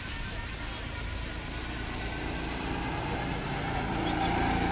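Go-kart engine running on the track, getting louder about four seconds in as a kart comes nearer.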